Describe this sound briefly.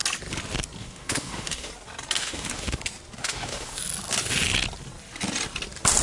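Hikers' footsteps crunching and scuffing on a rocky trail at an irregular walking pace.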